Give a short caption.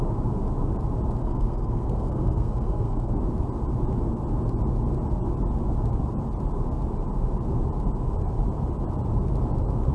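Steady low road and engine rumble inside a car's cabin cruising at highway speed.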